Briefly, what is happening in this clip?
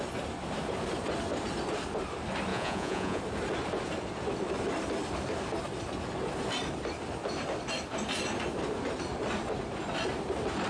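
Freight train's gondola wagons rolling past: a steady rumble of steel wheels on rail with clickety-clack over the rail joints.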